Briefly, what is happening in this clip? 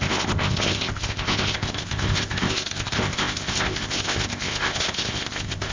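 Hailstones and heavy rain drumming on a car's roof and windshield, heard from inside the cabin: a dense, loud, unbroken clatter of impacts.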